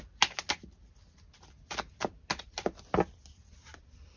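Tarot cards being handled, drawn from the deck and laid down: a faint, irregular string of sharp clicks and snaps, with the loudest just after three seconds.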